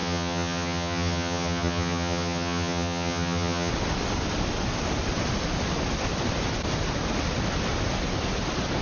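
Roar of the American Falls at close range: a loud, steady rush of water crashing onto the rocks, spread evenly from low to high.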